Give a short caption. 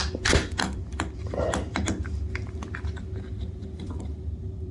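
Scattered light clicks and knocks of small plastic hose fittings being handled and pushed together, over a steady low hum.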